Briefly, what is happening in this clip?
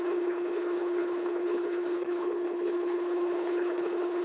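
A steady machine hum with one strong, constant whining tone, running unchanged throughout.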